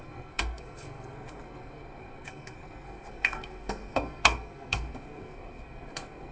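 Eggs being cracked against a bowl and dropped onto shredded cabbage: a scattering of sharp taps and knocks, the loudest a little past the middle.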